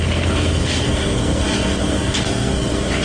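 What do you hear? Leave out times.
Black cardstock rustling faintly as fingers press a glued tab onto a folded paper 3D letter.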